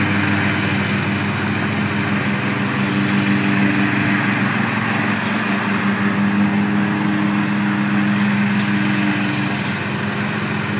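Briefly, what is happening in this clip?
Riding lawn mower engine running steadily, growing a little louder and quieter as the mower moves around the yard.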